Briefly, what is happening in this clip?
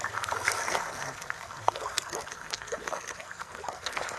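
Many pond fish thrashing at the water's surface: continuous busy splashing and gurgling.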